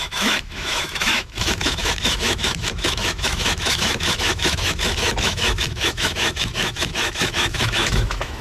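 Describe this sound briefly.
Wooden frame saw (bucksaw) cutting through a log by hand, its blade rasping back and forth in even strokes.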